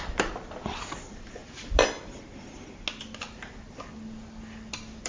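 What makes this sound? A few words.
screw tightening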